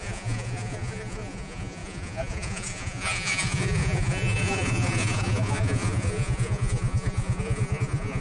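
A vehicle engine running nearby, heard as a low, fast-pulsing rumble that comes in louder about three and a half seconds in. Before it there is a quieter steady low hum.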